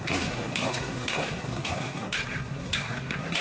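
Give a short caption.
Chicken gangjeong being cooked: metal utensils clatter and scrape against pots and pans amid frying, over a steady low machine hum.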